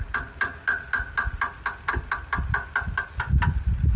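Steady, evenly spaced clicking, about five sharp clicks a second, each with a brief ringing tone, with a short low rumble of handling about three and a half seconds in.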